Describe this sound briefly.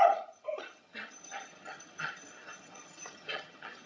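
Beagle barking.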